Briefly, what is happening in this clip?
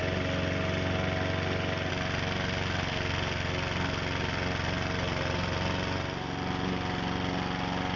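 A small engine-powered tool running steadily.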